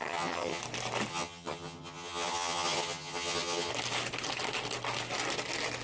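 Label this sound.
plastic bag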